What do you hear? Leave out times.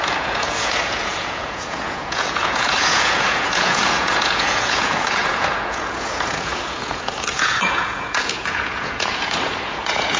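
Ice hockey skate blades scraping and carving across the ice in long swelling strokes, with sharp clacks of a hockey stick striking pucks now and then.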